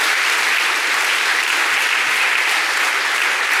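Audience applauding, a dense steady patter of clapping.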